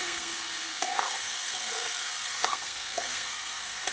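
Wild hen meat frying in masala in a metal kadai: a steady sizzle, with a few sharp clinks and scrapes of the metal spoon against the pan as it is stirred.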